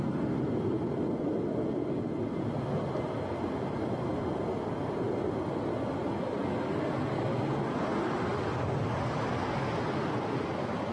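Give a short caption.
F-15 Eagle fighter's twin jet engines giving a loud, steady roar as it climbs away after takeoff, the sound swelling and easing slowly.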